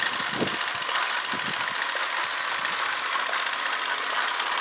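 Miniature live-steam traction engine with a gas burner (Mercer type 2) running: a steady hiss with a fast, even patter of exhaust beats.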